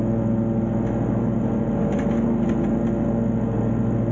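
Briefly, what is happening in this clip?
Wright Intensity 36-inch stand-on mower's gas engine running steadily while mowing, its hum swelling and easing slightly.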